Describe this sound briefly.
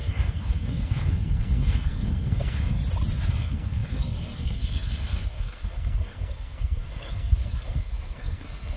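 A horse wading through a muddy pond, its legs sloshing the water, under a steady low rumble of wind on the microphone. A voice calls out briefly.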